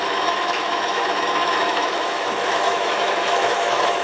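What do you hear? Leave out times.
TV-4 benchtop metal lathe running steadily while a 20 mm twist drill bores into a spinning brass workpiece, a machine hum with drilling noise.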